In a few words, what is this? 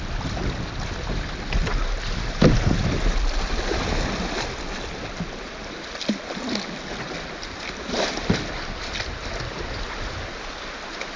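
river rapids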